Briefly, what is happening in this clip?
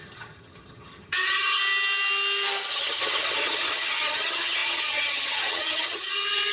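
Small handheld rotary tool running against the rusted pressed-steel frame of a toy truck trailer, its high whine wavering in pitch as it bites.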